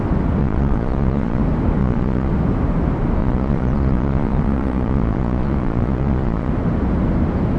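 Steady low outdoor rumble with no distinct sound events.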